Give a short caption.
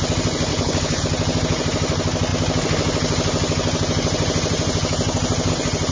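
Air compressor running steadily, with the high hiss of a paint spray gun in repeated passes as a coat of paint goes on.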